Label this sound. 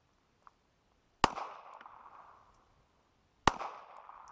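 gunshots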